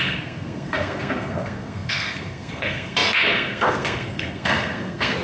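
Snooker balls clicking, a string of sharp knocks spread over several seconds, the loudest a little past three seconds and near five and a half seconds, each with a brief ring.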